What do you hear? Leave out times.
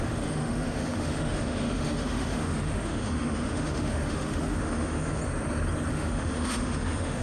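Steady low mechanical drone of the GREC biomass incinerator, mixed over pond ambience. A continuous high insect buzz runs throughout.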